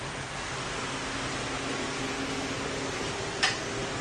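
Steady hum of running fans, a drone with a low electrical tone through it, as from tanning-bed cooling blowers or the salon's ventilation. There is a brief tick near the end.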